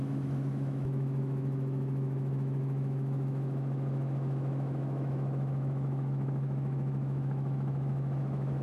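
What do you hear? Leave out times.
Robinson R44 Raven II helicopter heard from inside the cabin: the steady drone of its rotors and six-cylinder Lycoming piston engine, a strong low hum held at one pitch over a rushing noise.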